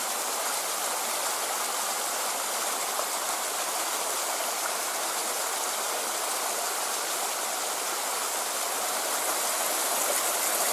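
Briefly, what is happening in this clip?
Small mountain stream rushing over stones.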